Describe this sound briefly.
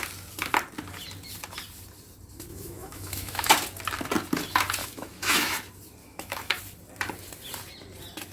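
Hands crushing and crumbling dry sand-and-cement lumps in a tub.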